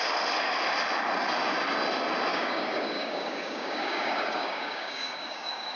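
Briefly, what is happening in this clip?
Dassault Falcon 900's three turbofan jet engines as the aircraft passes low overhead.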